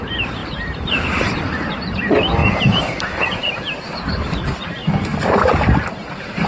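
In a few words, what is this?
outdoor ambience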